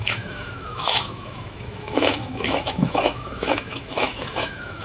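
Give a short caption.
Close-up eating sounds: faint chewing and crunching of a meal of rice and fried fish eaten by hand, with a handful of sharper crunches standing out among softer mouth clicks.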